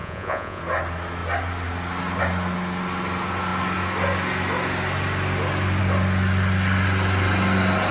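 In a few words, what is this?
dog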